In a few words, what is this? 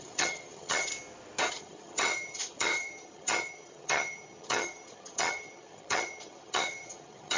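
hammer on anvil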